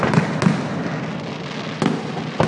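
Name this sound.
fireworks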